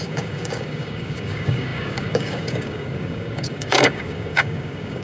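Light metallic clicks and clinks of a folding set of steel hex keys being handled and worked against a steel axle and wheelset while tightening set screws, with one sharp clink about three and a half seconds in and a smaller one just after.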